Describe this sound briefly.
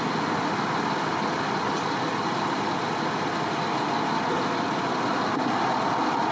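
Highway traffic noise.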